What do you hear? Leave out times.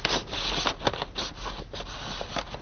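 Cardboard LP jackets and record sleeves being handled: a run of soft sliding, scraping and rustling, with a few light taps.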